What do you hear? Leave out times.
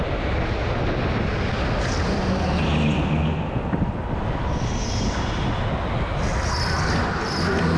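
Go-kart running at speed, heard from onboard: a steady dense drive and rushing noise with a few short low swells.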